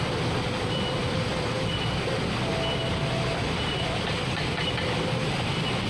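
Steady rushing of a shallow forest stream, with a faint high chirp coming back about once a second and a few light clicks about four to four and a half seconds in.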